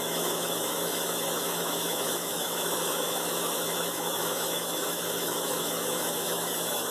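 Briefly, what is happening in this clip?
Bathtub tap or shower running steadily, a continuous rush of water into the tub.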